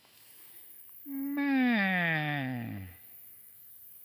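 A goat bleating once: a single call of about two seconds that slides steadily down in pitch.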